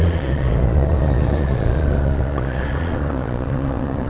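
Honda Gold Wing's flat-six engine running under way with road and wind noise, the engine pulling hard at first and easing off after about a second, the sound falling off gradually after that.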